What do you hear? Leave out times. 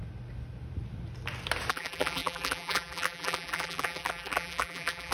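The last plucked chord of a guitar and bandurria-type instrument dies away.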